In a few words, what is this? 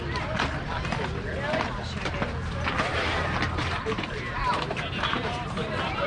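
voices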